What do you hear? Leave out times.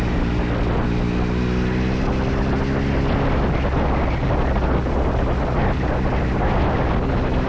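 Yamaha Tracer 9's 890 cc inline three-cylinder engine accelerating through the gears.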